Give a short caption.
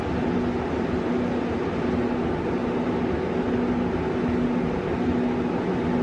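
Spray booth ventilation fans running steadily.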